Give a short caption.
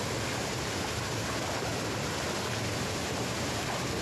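A shallow rocky stream rushing steadily over and around boulders, a constant noise of flowing water.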